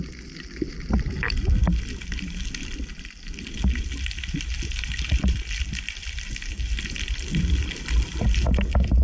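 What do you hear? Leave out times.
Muffled underwater water noise: a low rumble with many short soft knocks and thuds.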